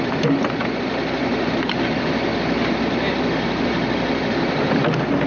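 Komatsu crawler excavator's diesel engine idling steadily, with a few sharp knocks about half a second in, around one and a half seconds in and near the end.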